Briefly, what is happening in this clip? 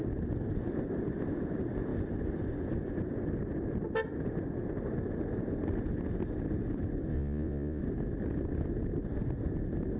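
Steady heavy wind buffeting on the microphone and road noise from a Yamaha XMAX scooter riding through traffic.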